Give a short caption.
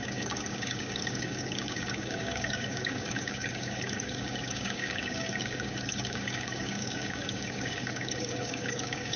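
Aquarium water bubbling and trickling steadily as air bubbles rise through the tank, with a faint low hum underneath.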